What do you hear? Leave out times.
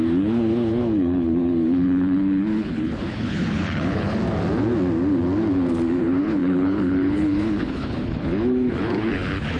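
Onboard sound of a 250cc four-stroke motocross bike racing: the engine revs up and down over and over as it accelerates, shifts and backs off, with other bikes running close by.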